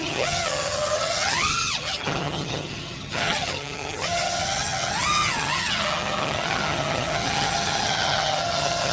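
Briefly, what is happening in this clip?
Brushless DRP New Yorker motors spinning Gemfan Hulkie 5-inch props on a 6S FPV racing quadcopter, whining with a pitch that rises and falls constantly as the throttle changes.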